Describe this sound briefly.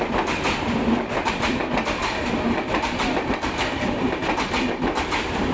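Indian Railways LHB passenger coaches of an express train passing at speed close by. The wheels rumble steadily on the rails with rapid, continuous clicking.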